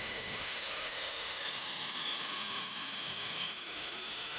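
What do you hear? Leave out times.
AiResearch Garrett GTP70-9 turboshaft engine running with a loud high whine over a rumble.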